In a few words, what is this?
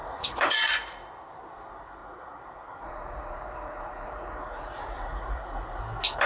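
coil gun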